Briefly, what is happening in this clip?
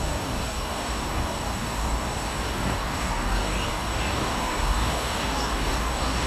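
Wind in tree leaves, rumbling on the microphone.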